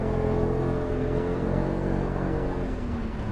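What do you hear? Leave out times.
CF Moto CForce 1000 ATV's V-twin engine running, its revs rising and falling with the throttle.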